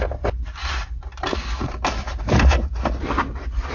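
Cables being pulled through a plastic trim channel: scattered rustles and scrapes of wire against the panel, with a louder thump about two and a half seconds in.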